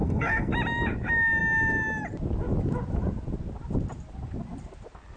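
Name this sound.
rooster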